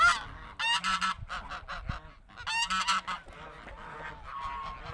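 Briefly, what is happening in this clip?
Flock of domestic geese honking.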